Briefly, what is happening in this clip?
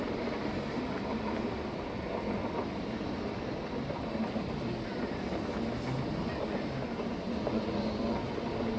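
Off-road Segway rolling along a dirt forest path: its big knobbly tyres run over the ground and the hum of its electric drive motors drifts up and down with speed.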